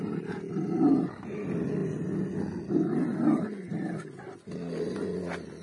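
Dogs growling, low and rough, in several long stretches with short breaks.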